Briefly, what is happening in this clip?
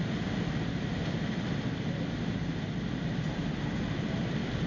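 Go-kart engines idling together in the pit lane, a steady, loud low rumble that holds even throughout.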